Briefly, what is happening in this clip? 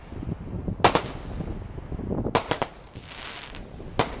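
Loco Loco, a PyroShopper 20 mm, 48-shot firework battery, firing shot after shot.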